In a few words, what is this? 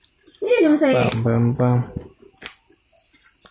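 cricket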